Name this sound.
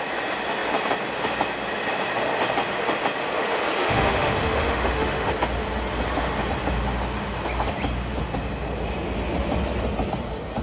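steam train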